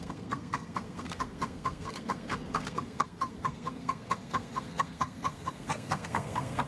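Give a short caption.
Miniature steam locomotive working toward the listener, its exhaust beating in an even rhythm that grows louder.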